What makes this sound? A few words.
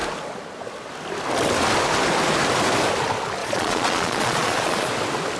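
water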